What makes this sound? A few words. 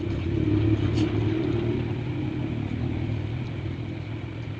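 vehicle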